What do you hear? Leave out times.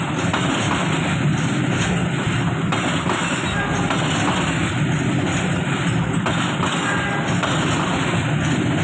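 Passenger train carriages rolling past close by at steady speed: a loud, continuous rumble with the wheels clattering over the rail joints.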